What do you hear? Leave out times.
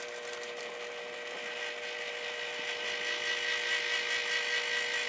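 Homemade rotisserie humming steadily as it turns a pork shoulder on the spit.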